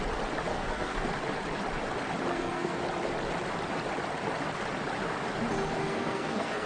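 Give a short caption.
River rapids in spate after a storm.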